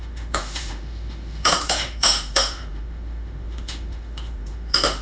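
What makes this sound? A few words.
cutlery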